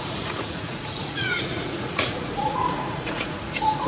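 Birds calling over a steady outdoor hiss: a quick falling run of chirps, then a few short whistled notes, with a sharp click partway through.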